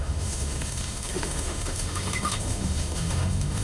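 Hot oil and fried almonds sizzling as they are tipped from a small frying pan onto yogurt-topped fatteh, with a few light clicks of nuts against the pan about halfway through, over a steady low hum.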